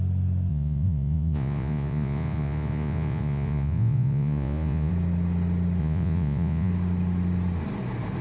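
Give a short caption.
Supercharged 3800 Series II V6 of a 2001 Pontiac Grand Prix GTP, with a 3-inch exhaust and no resonator, heard from inside the cabin while driving.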